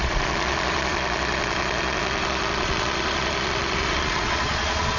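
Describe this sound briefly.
Cummins ISC 8.3-litre turbo diesel inline-six running at a steady idle, heard close at the bus's open rear engine compartment.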